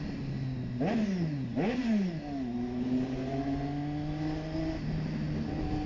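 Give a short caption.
Triumph Street Triple 675R's 675 cc inline three-cylinder engine running under way, its note climbing slowly as it pulls. Several times the revs drop sharply and pick back up.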